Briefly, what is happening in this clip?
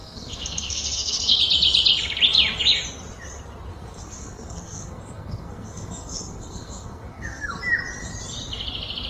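Wild birds calling: a few short chirps dropping in pitch, and two louder, longer trilling songs, over a steady low background noise.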